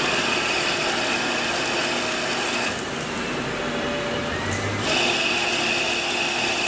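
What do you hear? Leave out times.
Tormach Slant-Pro CNC lathe turning and boring a steel spindle under flood coolant.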